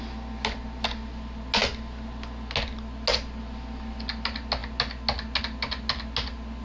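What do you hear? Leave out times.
Computer keyboard typing: runs of irregular key clicks with short pauses and a few harder strokes, over a steady low hum.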